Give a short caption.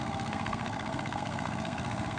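Small engine running steadily, driving a rice thresher.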